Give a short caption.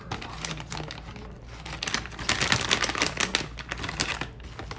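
Wooden wax applicator sticks being handled, with crinkling and light clicking.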